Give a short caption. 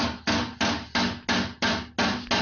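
Rapid hammer taps with a plastic-tipped tap-down tool on the steel front wing of a Lada Granta, knocking down a crease at the wheel arch in paintless dent repair. Each tap is sharp with a short metallic ring from the panel.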